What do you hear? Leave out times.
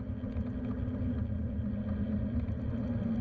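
Riding noise from a moving bicycle picked up by a camera mounted on the bike: a steady hum over road rumble and wind on the microphone, with a few light rattling clicks.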